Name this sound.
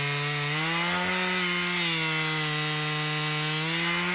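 ice auger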